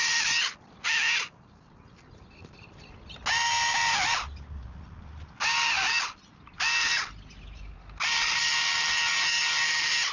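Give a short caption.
Multi-tool pole saw cutting tree branches in about a dozen short bursts of motor whine.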